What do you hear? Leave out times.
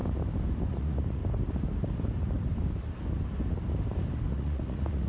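Wind buffeting the microphone aboard a cruise boat under way, a heavy low rumble with irregular gusty thumps, over a wash of water along the hull.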